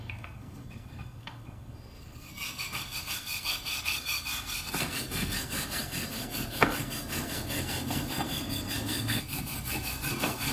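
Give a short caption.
Stiff hand brush scrubbing a rusty steel lock plate under liquid in a plastic tub, with rapid back-and-forth rasping strokes.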